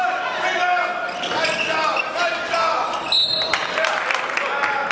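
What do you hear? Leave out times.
Basketball game sound in a large echoing gym: the ball bouncing on the hardwood court amid a steady hubbub of crowd and player voices.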